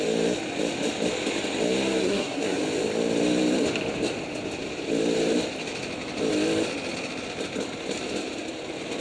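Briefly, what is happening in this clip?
Two-stroke dirt bike engine running under the rider, the throttle opened and closed as it works along a narrow trail.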